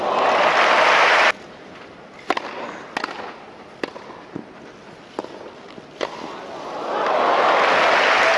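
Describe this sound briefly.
Tennis ball struck by racquets in rallies on a grass court, a series of sharp pops.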